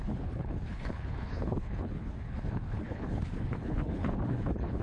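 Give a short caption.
Wind rushing over the camera's microphone on a road bike at racing speed, a steady rumble with scattered faint ticks.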